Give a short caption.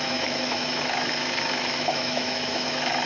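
Electric motor and gear reducer driving a small screw oil press, running with a steady hum and whine while cold-pressing walnut kernels. Small irregular clicks come through all along.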